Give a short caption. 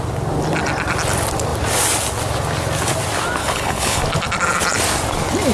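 Goat bleating.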